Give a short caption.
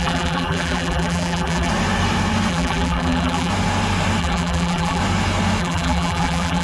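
New Holland FX38 self-propelled forage harvester running steadily under load, its engine and cutterhead chopping maize and blowing the chopped silage out through the spout into the trailer alongside, mixed with the tractor pulling that trailer.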